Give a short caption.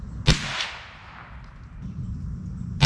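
.22 LR rifle shots from a Savage Mark II heavy-barrel bolt-action rifle.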